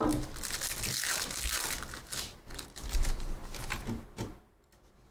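Crinkling and tearing of a foil trading-card pack wrapper being ripped open by hand, an irregular crackle that stops abruptly about three-quarters of the way through.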